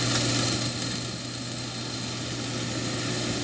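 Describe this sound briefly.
Yanmar YWH1400A combine baler's diesel engine and threshing gear running steadily under load while it cuts and bales forage rice, a continuous drone with a strong low hum.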